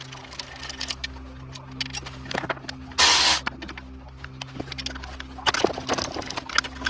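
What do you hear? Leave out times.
Ratcheting wrench clicking and metal tools clinking as 17 mm bolts are worked loose on an engine.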